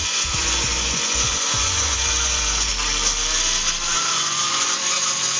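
Black+Decker G650-IN 650 W angle grinder with a 4-inch disc running at speed and cutting into a thick piece of wood. A steady high motor whine with the hiss of the disc grinding through the wood.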